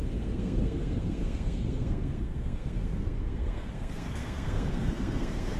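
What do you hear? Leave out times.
Airflow of paraglider flight buffeting an action camera's microphone: a loud, steady low rumble of wind noise.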